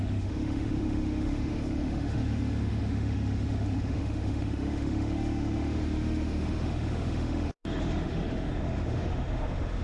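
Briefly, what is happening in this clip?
Onboard sound of an Italika dual-sport motorcycle's single-cylinder engine running as it rides a gravel road, its note stepping up and down with the throttle.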